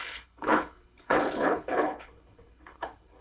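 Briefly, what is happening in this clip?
Light clicks and clinks of small plastic model parts and a glass cement bottle being handled and set down on a tabletop, ending with a longer rasp as the bottle's screw cap is turned off.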